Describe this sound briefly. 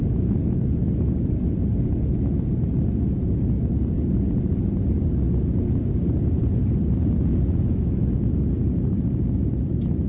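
Jet airliner cabin noise during takeoff: the engines at takeoff power and the runway roll make a loud, steady deep rumble that carries on unchanged through liftoff and the climb.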